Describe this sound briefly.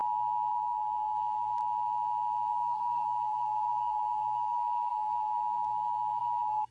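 Emergency Alert System tones.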